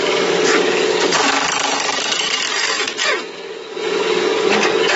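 An air tool running in a loud, rattling, hissing burst of about a second and a half, starting about a second in, over a steady machine hum. The hum drops out briefly a little after the burst.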